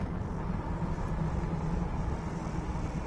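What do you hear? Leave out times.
Wind rumble on the microphone and steady rolling noise from an electric bike riding along a rough tarmac lane.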